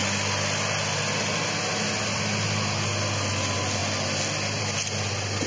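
Farmtrac 65 tractor's diesel engine running steadily under heavy load, pulling a trolley fully loaded with logs.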